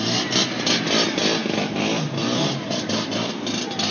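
Vespa scooter engine revving up and down as the rider works the throttle to hold a wheelie, its pitch rising and falling.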